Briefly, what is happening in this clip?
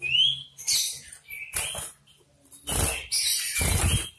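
Two male common ioras calling at each other in a territorial duel.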